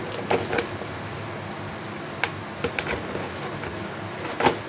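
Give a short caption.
Clear plastic bag being handled and unfolded: irregular crinkles and sharp crackles.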